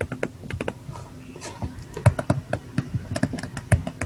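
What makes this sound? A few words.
stylus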